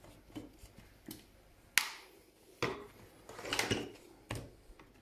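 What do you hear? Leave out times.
Sheet-metal casing of a Dell computer power supply being handled and turned over on a table: scattered knocks and clicks.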